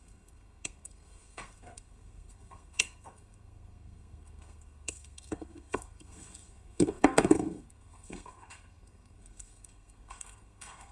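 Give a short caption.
Small sharp clicks and snips of hand tools, wire cutters and pliers, cutting and bending thin wire on a wooden popsicle-stick fence.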